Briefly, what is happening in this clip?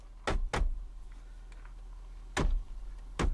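Plastic lower dash trim panel of a 2018 Ford F-250 being pressed back into place: a series of about eight sharp plastic clicks and knocks at uneven intervals as its clips snap in.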